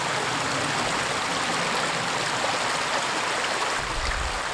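Shallow stream running steadily over stones, a constant rush of water. A brief low rumble comes about four seconds in.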